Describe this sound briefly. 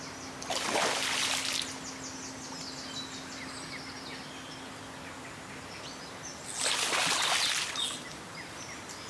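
A hooked pike splashing at the surface in four short bursts, with small birds calling in the background and a faint steady low hum.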